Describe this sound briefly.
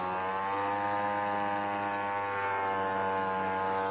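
Twin-cylinder model aircraft engine running on a test stand, spinning its propeller with a steady buzzing drone.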